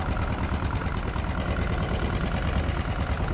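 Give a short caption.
Fishing boat's inboard engine running steadily, with a fast, even low beat.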